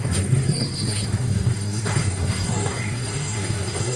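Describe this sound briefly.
Steady low rumble like motor traffic or an engine running.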